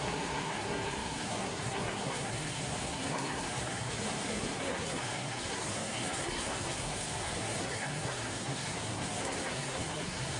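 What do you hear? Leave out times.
Container wagons of a long freight train rolling past close by: a steady, loud noise of steel wheels running on the rails.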